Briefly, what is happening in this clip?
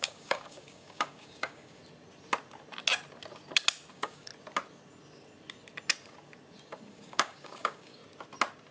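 Irregular sharp clicks and taps of hard parts being handled.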